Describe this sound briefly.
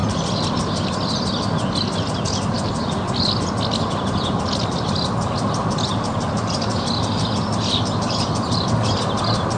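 Swallows and house martins twittering in short, scattered chirps, over a steady low hum of distant traffic.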